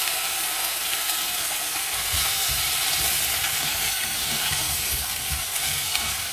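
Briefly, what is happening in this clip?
Sliced onion and shrimp sizzling in a hot nonstick frying pan, stirred with a wooden spatula that clicks and scrapes against the pan.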